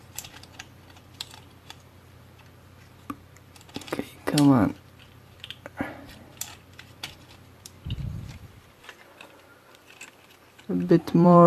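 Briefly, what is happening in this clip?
Scattered small plastic clicks and taps as parts of a plastic action figure are worked loose by hand.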